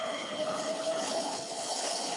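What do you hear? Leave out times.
A Japanese railway-crossing warning bell ringing in a fast steady rhythm over the rumble and clatter of train wheels on the rails.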